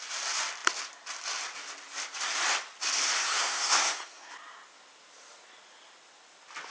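Tissue paper and bubble wrap rustling and crinkling as a wrapped box is handled and lifted out of a cardboard shipping box. There is a sharp click about half a second in and louder rustling around two and a half to three and a half seconds in, then a quieter spell before the rustling picks up again.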